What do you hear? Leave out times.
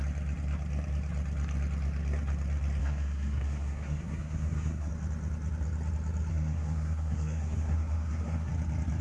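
Woodill Wildfire roadster's engine running with a steady low note as the car is driven slowly.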